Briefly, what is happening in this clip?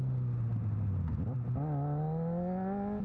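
Suzuki GSX650F inline-four engine from the rider's seat, with wind rushing past the microphone.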